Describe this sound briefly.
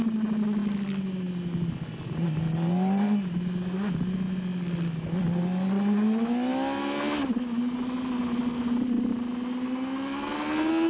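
Sport bike engine heard from on board at track speed, its pitch climbing under throttle and sinking off it as the bike goes through corners, with a few sudden jumps in pitch at gear changes, over a rush of wind noise.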